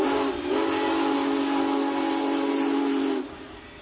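Union Pacific Big Boy No. 4014 steam locomotive's whistle blowing a long chord of several notes, with a brief dip about half a second in. It cuts off suddenly about three and a half seconds in.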